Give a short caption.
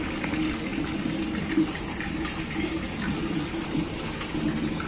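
Steady rush of running water, like a tap left running, with no separate knocks or splashes.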